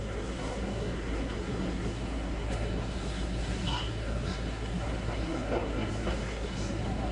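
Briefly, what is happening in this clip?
Cabin noise inside an ST Engineering Linkker LM312 electric bus on the move: a steady low road rumble under a constant hum.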